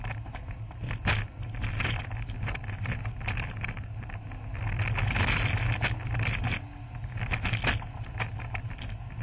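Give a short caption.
Lancia Stratos's mid-mounted Ferrari Dino V6 running at an easy pace on a rough dirt road, heard from inside the cabin, with frequent sharp clattering knocks over the bumps. The clatter is the right rear shock's cartridge, which has play in its housing and knocks its bottom against the case at each bump.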